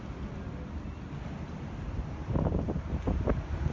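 Low outdoor rumble with wind buffeting the phone's microphone. A cluster of short knocks comes about two and a half seconds in and lasts about a second.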